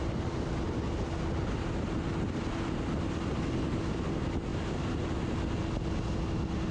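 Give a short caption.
Sport motorcycle engine running at highway speed under heavy wind noise on the microphone.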